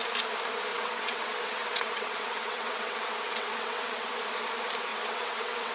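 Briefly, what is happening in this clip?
A colony of honeybees, its comb lifted out and handled, buzzing steadily in a dense hum, with a few light clicks scattered through.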